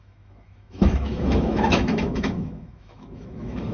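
A Peugeot Boxer van's sliding side door rolling along its runner: it starts suddenly about a second in and runs for about a second and a half, then after a short lull it rolls again, growing louder toward the end.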